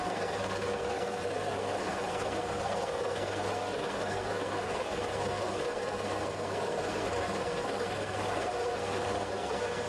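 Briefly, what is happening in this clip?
Milling machine spindle running steadily while a two-flute slot drill cuts metal at a reduced feed rate.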